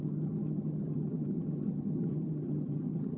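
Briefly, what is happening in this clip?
Boeing 737-400's CFM56-3 jet engines heard from inside the passenger cabin during the takeoff roll: a steady low roar.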